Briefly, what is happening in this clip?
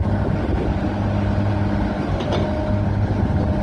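Kobelco SK210LC hydraulic excavator's diesel engine running steadily as the boom, stick and bucket are worked, with about half a dozen sharp metallic clanks and a couple of short whines from the hydraulics.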